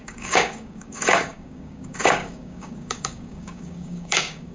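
Crinkle-cut blade chopping down through a raw potato onto a cutting board: three sharp cuts about a second apart, then a few light clicks and one more knock near the end.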